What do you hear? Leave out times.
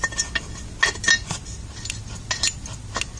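Light metallic clicks and clinks from the steel clutch release fork being moved on its pivot ball in the transmission bell housing.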